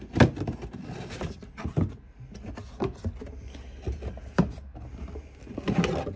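Cardboard box being opened by hand and a headlight unit lifted out of it: cardboard flaps scraping and rustling, with a string of sharp knocks and clicks, the loudest about half a second in.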